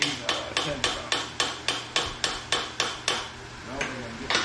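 Quick, even hammer taps, about four a second, some fifteen in a row, then a short pause and two more taps near the end.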